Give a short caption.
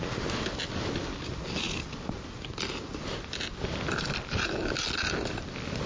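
Irregular crunching and rustling of snow and ice with scattered clicks, as a pike tip-up's line is hauled up by hand through a hole in the ice.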